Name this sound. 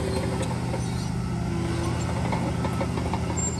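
bulldozer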